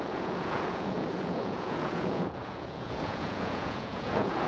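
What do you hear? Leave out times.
Wind rushing over a helmet camera's microphone under an open parachute canopy in descent: a loud, rough rush that swells and eases in gusts.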